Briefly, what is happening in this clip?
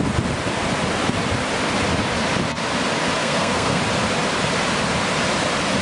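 Small river cascades rushing steadily over rocks, a loud, even spray of water noise.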